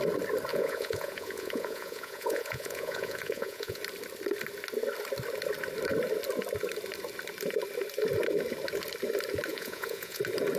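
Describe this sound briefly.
Underwater sound heard through a camera's waterproof housing while snorkelling over a coral reef.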